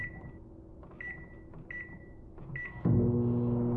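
Microwave oven keypad beeping four times as it is set, then the oven starting up about three seconds in with a steady hum.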